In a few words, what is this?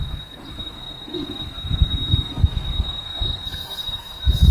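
wind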